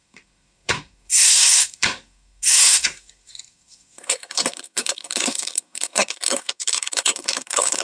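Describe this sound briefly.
Three short hissing sprays onto the corroded plastic battery compartment of a toy sewing machine.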